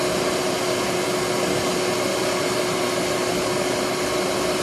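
Canister vacuum cleaner running steadily, a constant rushing noise with a steady hum.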